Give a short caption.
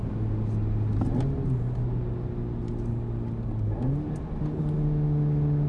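Honda Civic Type R's turbocharged four-cylinder engine heard from inside the cabin while driving.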